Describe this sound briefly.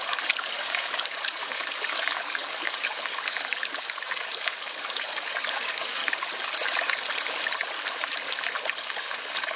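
Harbour water lapping and trickling against a floating dock and moored boat hulls: a faint, steady splashing hiss full of tiny ticks.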